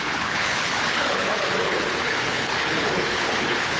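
Model trains running past on a layout's track: a steady rumble of wheels and motors.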